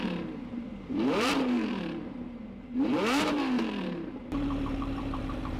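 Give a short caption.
Lamborghini Huracán drift car's V10 being free-revved.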